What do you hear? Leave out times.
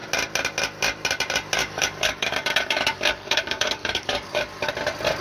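Homemade csettegő tractor's engine running at speed, its pitch wavering.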